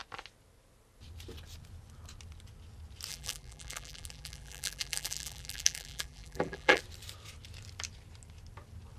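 Crinkling and tearing of a spore syringe's plastic packaging as gloved hands open and handle it, with a few sharper snaps in the middle, over a low steady hum.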